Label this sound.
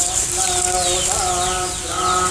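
animal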